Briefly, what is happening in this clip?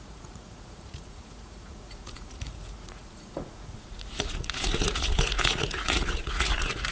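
Hand whisk creaming softened butter with brown sugar in a glass bowl.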